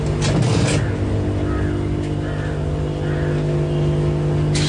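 Juki industrial sewing machine's motor humming steadily, with a short loud burst about half a second in and a brighter, rapid rattle starting near the end as the machine begins stitching.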